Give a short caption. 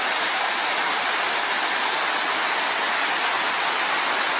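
Steady rush of a river pouring over rocky rapids, an even, unbroken white-water sound.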